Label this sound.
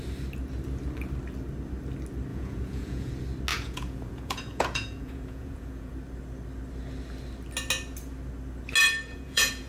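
spoon and bowl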